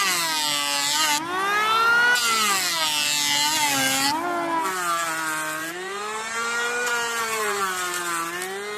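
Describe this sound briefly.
Power tool working wood, its motor whine dipping in pitch and recovering again and again as it is loaded.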